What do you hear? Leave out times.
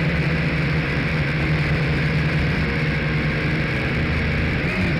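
A small radio-controlled aircraft's motor and propellers, very loud right at the onboard camera's microphone.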